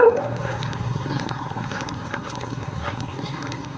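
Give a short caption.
Dogs barking in short single barks.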